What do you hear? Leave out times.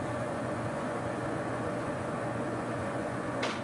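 Gas cylinder shot blasting machine running: motor hum under a dense, steady hiss and rattle of abrasive shot blasting the cylinders.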